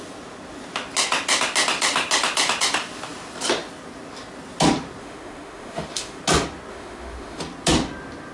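Painting tools handled against a wall: a quick rattling run of clicks for about two seconds, then several single sharp taps spaced a second or more apart.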